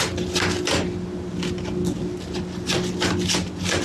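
A deck of tarot cards being shuffled by hand: quiet, irregular slaps and swishes of cards, a few a second, with a short pause about a second in. A faint steady hum runs underneath.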